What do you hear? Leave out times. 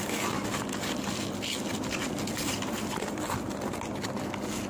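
Plastic-and-card blister pack of AAA batteries crinkling and clicking as it is handled and opened.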